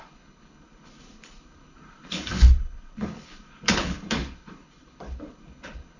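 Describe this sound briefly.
Wooden bed parts being moved and set in place: irregular knocks and thuds of wood against wood and floor.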